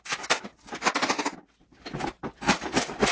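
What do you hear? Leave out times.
Heavy pry bars tearing stapled underlayment up off a kitchen subfloor. Scraping and ripping come first.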